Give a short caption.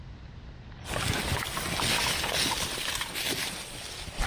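Dry grass, leaves and clothing rustling and scraping as a person lying on the ground shifts about, with small clicks of a rifle being handled. It starts as a brief rustle.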